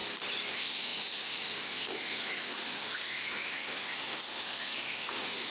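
Radio-controlled short course trucks racing on dirt: a steady high hiss of their motors, drivetrains and tyres, with a few faint knocks.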